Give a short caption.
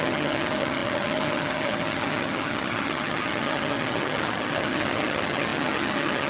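Plastic film squeezing-granulating machine running: a steady, loud mechanical din from its motors and rotating drum, with a low hum and a few held tones underneath.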